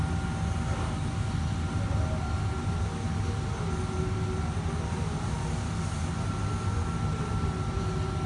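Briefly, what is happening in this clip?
Steady low rumble of a commercial kitchen's gas wok range and extractor hood, with a steady whine over it. A few sharp metal clanks of utensils on woks cut through.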